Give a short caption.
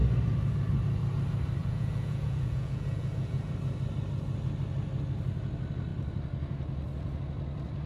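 Lifted Duramax diesel pickup's engine running at low revs as the truck drives slowly about, with a steady, even clatter from the exhaust.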